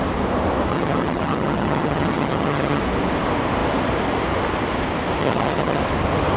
Jilin Rd., Taitung City - Standing on the embankment
Standing on the embankment, Waves, Fighter, Traffic Sound, The weather is very hot
Zoom H2n MS+XY
6 September 2014, ~09:00